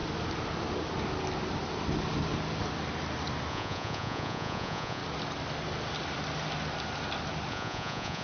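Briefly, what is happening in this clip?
Steady rain falling on the harbour water and the submarine's deck, an even hiss, with a faint low steady hum underneath.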